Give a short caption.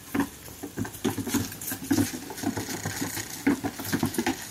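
A kitten's paws tapping on the floor as it spins in circles.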